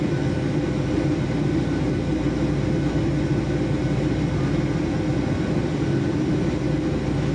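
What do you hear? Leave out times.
Boeing 757-200 cabin noise during the climb after takeoff: the jet engines and rushing air making a steady, loud noise, with a faint steady hum over it.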